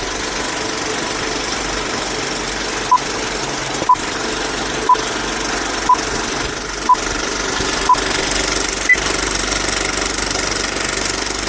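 Film-projector running noise, steady throughout, overlaid with a countdown-leader beep: six short beeps about a second apart, then one higher-pitched beep a second later.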